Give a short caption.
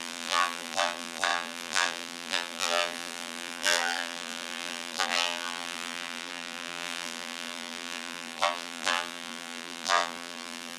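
Sliced onions and peppers sizzling in oil in a frying pan while a metal spoon stirs them, scraping and clicking against the pan a dozen or so times.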